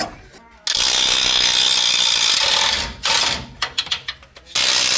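Power tool running on a fastener in two runs of about two seconds each, with irregular clicking and rattling between them.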